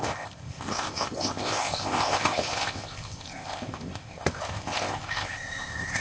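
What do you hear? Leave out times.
Hands digging and scooping through soft mud and shallow water, with irregular wet squelches, splashes and sloshes, a few sharper splashes among them.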